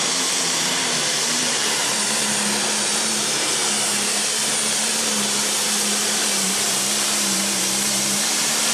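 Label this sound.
tractor engine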